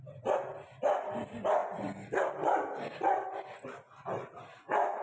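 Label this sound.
dog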